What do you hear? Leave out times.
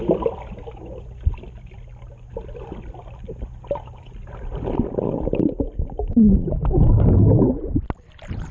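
Pool water heard through a waterproof camera held underwater: muffled, uneven sloshing and gurgling.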